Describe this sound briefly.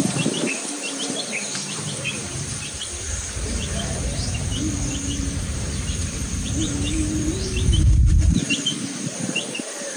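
Outdoor rural ambience: scattered small bird chirps throughout.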